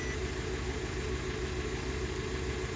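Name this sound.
circuit tester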